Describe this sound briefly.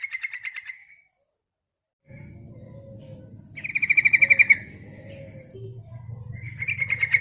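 Yellow-vented bulbul calling.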